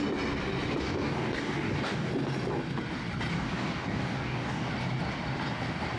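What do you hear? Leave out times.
Goods wagons of a heritage freight train rolling past close by, their wheels clacking over the rail joints in a quick irregular rhythm.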